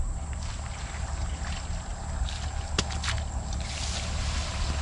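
Water sloshing and lapping around a person wading waist-deep and groping among lakeside weeds, over a low wind rumble on the microphone. Two sharp clicks come about three seconds in, and the splashing grows busier near the end.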